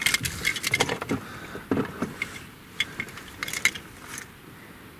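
Quick, irregular clinking and jangling of small hard objects handled close by, with a couple of duller knocks among them. It lasts about four seconds and stops.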